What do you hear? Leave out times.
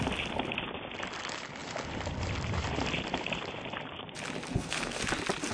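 Dense crackling, hissing noise full of small clicks, its tone changing abruptly several times.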